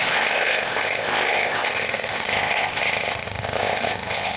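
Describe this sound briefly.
BMW F650 GS Dakar's single-cylinder engine running at low revs, its note shifting a few times as the motorcycle rides through a shallow ford.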